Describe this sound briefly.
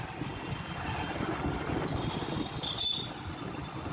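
Busy town-road traffic heard from a moving vehicle: a steady engine and tyre rumble with wind on the microphone. Several short high-pitched horn beeps sound over it.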